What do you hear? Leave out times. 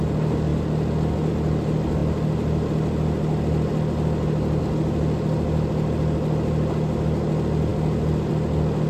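Tractor engine running at a steady speed to drive a circular sawmill blade, with an even, pulsing low drone.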